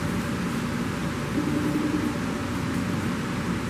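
Steady hiss and hum of room noise, with a faint low tone lasting under a second about one and a half seconds in.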